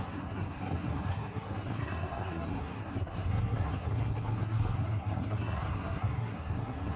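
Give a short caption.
Wind buffeting the microphone over choppy sea, with the low, uneven rumble of an outrigger boat's engine underneath.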